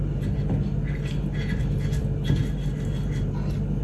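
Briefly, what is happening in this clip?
Soft brushing and a few light taps as an oil brush greases the cavities of a non-stick appam pan and is dipped into a steel cup, over a steady low hum.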